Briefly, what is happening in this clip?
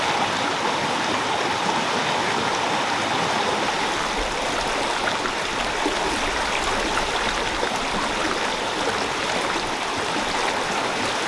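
Shallow rocky stream rushing and splashing over stones, a steady noise of fast-flowing water.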